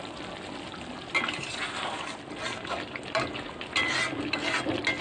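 A metal spoon stirring a thick simmering curry in a metal kadai, with scraping and clinking against the pan starting about one and a half seconds in, over a steady low sizzle of the simmering gravy.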